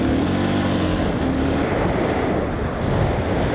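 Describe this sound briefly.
KTM 640 LC4 single-cylinder four-stroke dirt bike engine running on a steady throttle.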